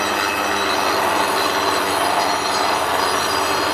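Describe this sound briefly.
Handheld power saw dry-cutting a stone block: a loud, steady grinding screech with a high whine over it as the blade cuts through the stone.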